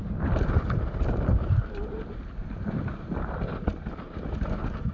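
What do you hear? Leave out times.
Wind rushing over the microphone and mountain-bike tyres rumbling over a dirt singletrack, with frequent knocks and rattles as the bike rolls over bumps, roots and rocks.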